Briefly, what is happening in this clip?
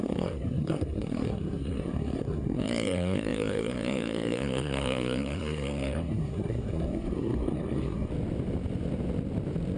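Dirt bike engine at race pace, close to a helmet-mounted camera, revving up and falling back again and again as the rider works through the gears and turns. Stretches of rushing wind noise on the microphone come and go.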